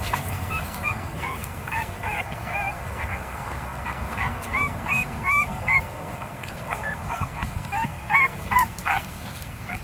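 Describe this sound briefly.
Boston Terriers at play: a long run of short, high whimpers and yips.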